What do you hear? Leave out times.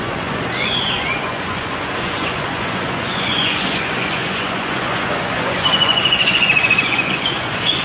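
Outdoor insect chorus.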